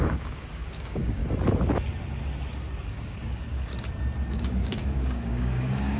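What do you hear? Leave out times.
Modified cars pulling away one after another on a wet road, engines revving up and falling away as each one passes.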